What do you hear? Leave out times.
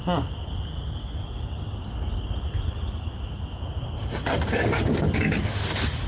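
Cardboard box and bubble wrap being handled.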